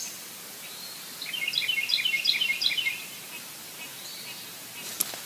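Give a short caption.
A small animal chirping.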